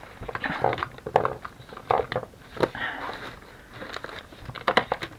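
Crinkling and rustling of paper and plastic craft supplies being handled, with scattered light taps and clicks.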